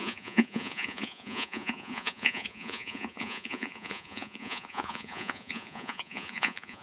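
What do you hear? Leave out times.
Close-miked biting and chewing of a thick cream-filled macaron (a ttungkaron, banana-milk flavour): the crisp shell crunches between the teeth amid continuous irregular mouth clicks.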